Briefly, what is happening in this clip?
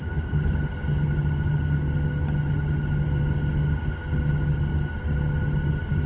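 Cabin noise of a Boeing 737-900ER taxiing, heard inside the cabin over the wing: its CFM56-7B engines run steadily at low taxi thrust, a constant whine of unchanging pitch over a low rumble.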